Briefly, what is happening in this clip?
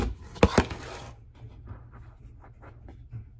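Screw-on lid of a large plastic tub being twisted open.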